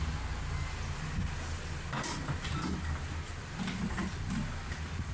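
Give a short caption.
Clicks and knocks of hands handling a stainless-steel juice extractor before it is switched on.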